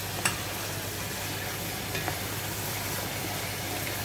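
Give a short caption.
Chopped onions, peppers and blended carrot sizzling steadily in butter and olive oil in a stainless-steel pot while a wooden spoon stirs them.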